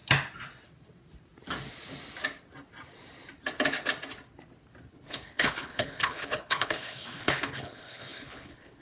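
Metallic clicks and clatter of a screwdriver and bit extender working at the CPU cooler's last screw, in several short bursts.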